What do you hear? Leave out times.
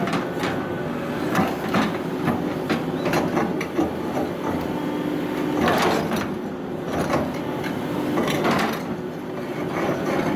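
Hydraulic excavator running under load as its ripper tooth digs into and prises apart blasted granite. Irregular knocks and grinding scrapes come as rock blocks shift and strike one another over the engine drone.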